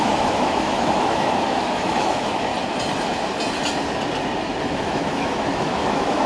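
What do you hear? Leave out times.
A ČSD class 751 diesel locomotive approaches and passes.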